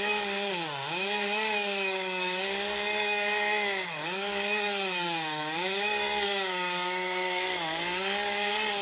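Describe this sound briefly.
Gas chainsaw ripping a large log lengthwise along the grain under full throttle.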